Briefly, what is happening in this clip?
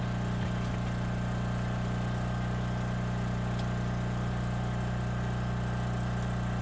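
Small engine running at a steady, unchanging speed, a constant low drone.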